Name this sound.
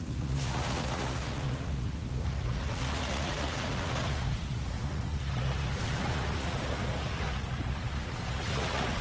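waves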